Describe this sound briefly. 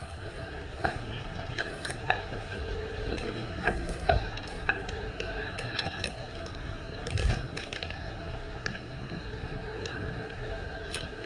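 Bicycle parts clicking and rattling irregularly over a steady low rumble.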